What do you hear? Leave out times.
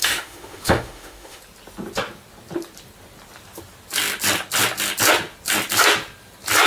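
Two-speed electric drill with its gearbox just reassembled, run in short bursts on the trigger: a few clicks first.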